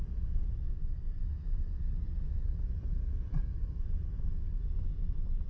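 Pickup truck driving slowly on a gravel road, heard from inside the cab: a steady low rumble of engine and tyres.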